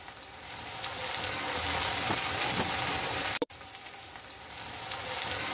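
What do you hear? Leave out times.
Chopped onions frying in hot oil in a kadai.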